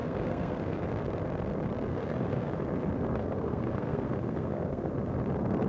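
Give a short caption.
Space shuttle Endeavour's twin solid rocket boosters and three main engines burning during ascent.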